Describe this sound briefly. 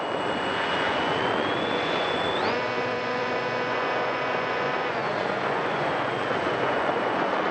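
Electric motor and propeller of a Sky Surfer RC glider whining steadily under heavy wind rush on its onboard camera.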